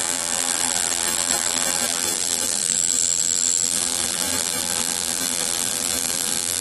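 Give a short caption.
Air hissing out through the valve of a Cessna 150's nose gear, let out to lower the nose and bring the airplane level for weighing. The hiss is faint and steady.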